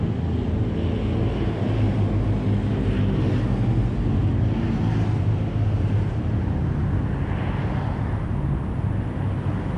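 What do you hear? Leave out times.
Road traffic.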